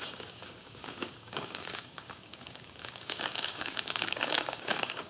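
Clear plastic packaging bag crinkling and crackling as gloved hands handle it, a steady run of small sharp crinkles that gets busier and louder about halfway through.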